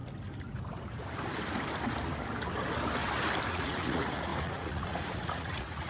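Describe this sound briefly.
Water washing and lapping over a low steady hum, probably from a ship's engine.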